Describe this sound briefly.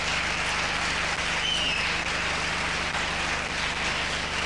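Audience applause.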